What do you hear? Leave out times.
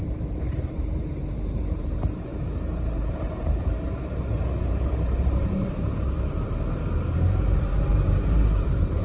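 Ride inside a moving city bus: steady low engine and road rumble with a constant faint hum.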